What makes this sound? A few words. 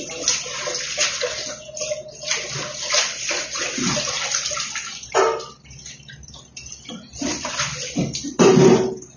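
running water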